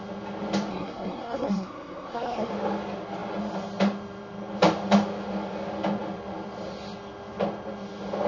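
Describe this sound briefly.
Sewer inspection camera's push cable being retrieved from the pipe, with irregular sharp clicks and knocks over a steady low hum.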